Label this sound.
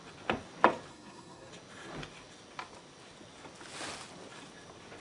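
angle grinder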